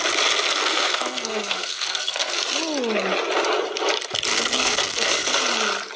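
Hands crushing and crumbling dry curled shavings, a dense continuous crackling and crunching as the curls snap and break apart.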